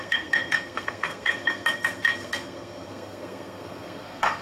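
A utensil tapping quickly against the rim of a ceramic plate, about five sharp clinks a second for two and a half seconds, each with a brief ring, knocking chopped aromatics off the plate into a wok. Near the end come two heavier knocks.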